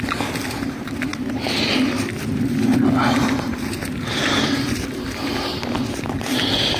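A person walking through grass: soft footsteps and rustling, with faint handling noise from a handheld phone.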